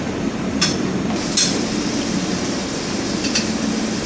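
Metal tongs clinking against a plate and the wok as wontons are picked up and laid in hot oil: four light clinks, the second the loudest, over a steady low hum.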